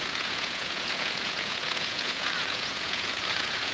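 Rain pattering steadily on a clear plastic umbrella held overhead.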